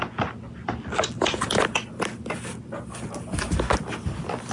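A puppy chewing on a piece of paper, crinkling and crunching it in its mouth: a quick run of sharp crackles about a second in, then fainter ones later.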